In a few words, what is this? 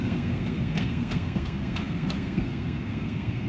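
steam train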